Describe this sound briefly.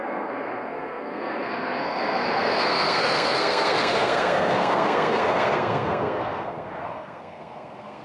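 Military fighter jet passing at takeoff.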